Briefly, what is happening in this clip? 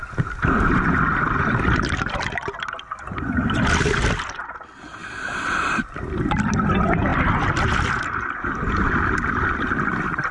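Scuba breathing heard underwater.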